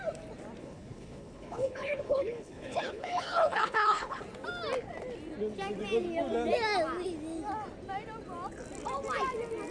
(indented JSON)
{
  "title": "Maastricht, Pays-Bas - Children playing with bubbles",
  "date": "2018-10-20 15:30:00",
  "description": "A street artist produces a colossal amount of bubbles. A swarm of children is trying to catch it. Some have full of dishwasher soap on their hair !",
  "latitude": "50.85",
  "longitude": "5.69",
  "altitude": "52",
  "timezone": "Europe/Amsterdam"
}